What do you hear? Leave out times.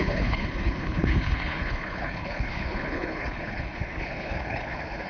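Muffled underwater water noise picked up by a camera in its waterproof housing.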